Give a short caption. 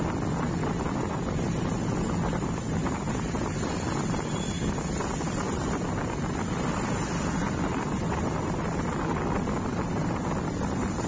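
Steady rain and traffic on a wet road: an even rushing noise that doesn't let up.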